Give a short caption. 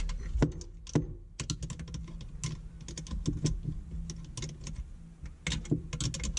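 Irregular small metallic clicks and taps of a hand tool and fittings as the throttle and oil-injection cables are worked loose on a Sea-Doo RX DI engine, over a steady low hum.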